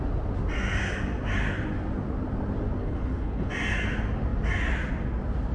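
A crow cawing: four harsh caws in two pairs, the pairs about three seconds apart, over a steady low background rumble.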